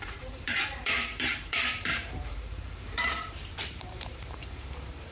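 A spoon scraping and knocking against a cooking pan while onions and masala are stirred and sautéed: about five quick strokes in a row, one more a second later, then a few light taps.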